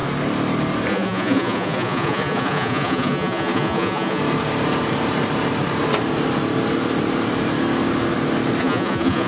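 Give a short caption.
Polaris Ranger Crew side-by-side's engine running steadily under way.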